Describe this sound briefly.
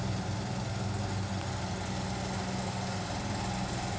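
Vehicle engine running steadily at low speed, a continuous low hum.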